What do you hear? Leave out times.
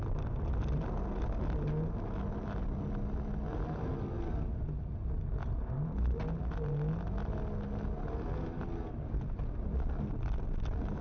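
Audi A4 Quattro's 2.8-litre 30-valve V6 driven hard, heard from inside the car: the engine note rises again and again under acceleration and drops back at each shift or lift. Gravel and tyre noise from the loose surface runs under it throughout.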